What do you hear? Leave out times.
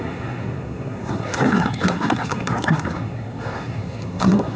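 A clear plastic swarm-capture jug on a long pole being handled.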